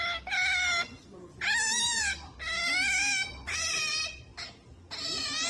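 Pet otter making a pampering noise while being stroked: about six high-pitched whining squeals, each drawn out for under a second, with short pauses between them.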